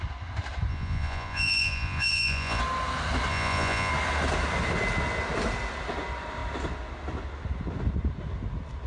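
Single-car JR Hokkaido KiHa 40 diesel railcar crossing a bridge: two short horn toots about one and a half seconds in, then a steady engine whine over the low rumble of the wheels, fading as it moves away.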